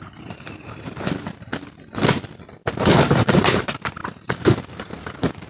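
Junglefowl roosters fighting: bursts of wing flapping and scuffling on dry ground, one sharp burst about two seconds in, a dense flurry a second later and another near the end.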